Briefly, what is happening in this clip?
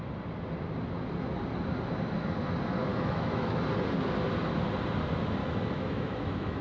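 Siemens ES 64 F4 (class 189) electric locomotive passing close by.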